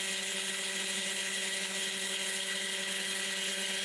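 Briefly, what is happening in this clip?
Kalt Baron α 60 model helicopter's O.S. .61 SX two-stroke glow engine running steadily.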